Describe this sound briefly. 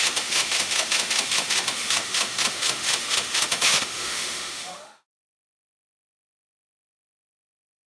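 IBM 1401 punched-card machinery running as a program deck is read into memory: the IBM 1402 card reader gives a steady mechanical whir and clatter.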